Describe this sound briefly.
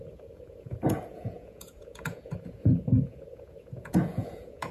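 Irregular clicks and dull knocks of small hard parts being handled and pressed into place, a few of them louder, over a faint steady hum.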